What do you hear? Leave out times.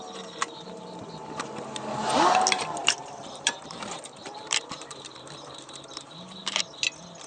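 Metal hand tools clicking and clinking irregularly as the thermostat housing bolts are tightened.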